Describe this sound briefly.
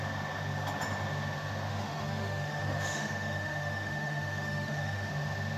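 Newspaper printing press machinery running loudly.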